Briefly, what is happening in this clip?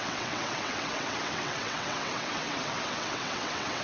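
Steady rush of falling water, an even, unbroken noise that holds one level throughout.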